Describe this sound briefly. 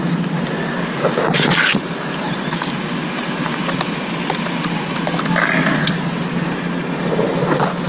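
Dry coconut palm fronds and fibre rustling, scraping and crackling as they are handled.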